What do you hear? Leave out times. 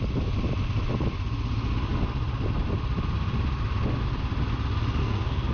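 Honda CB500X motorcycle's parallel-twin engine running steadily on the move, a low rumble with a thin steady tone above it.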